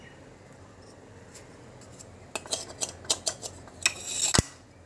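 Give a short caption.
Irregular clinks and knocks of bowl-and-impeller sets being fitted one after another onto a V4 submersible pump's shaft and stack, in short clusters with pauses between.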